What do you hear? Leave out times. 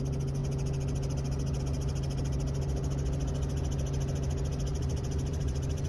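Light helicopter's engine and rotor in flight, heard from inside the cabin: a loud, steady drone with a fast, even beat from the rotor blades.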